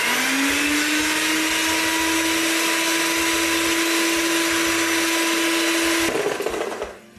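Electric hand mixer running at low speed, its beaters whipping cream in a metal bowl. The motor spins up to a steady hum at the start and cuts off about six seconds in.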